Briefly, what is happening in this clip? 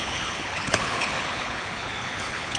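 Badminton doubles rally: several sharp racket hits on the shuttlecock, with short high squeaks from shoes on the court mat.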